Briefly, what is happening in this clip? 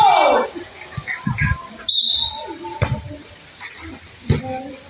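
Volleyball rally.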